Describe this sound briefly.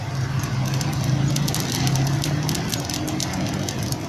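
Fire of dry twigs and branches burning, with sharp pops and crackles scattered throughout over a steady low hum.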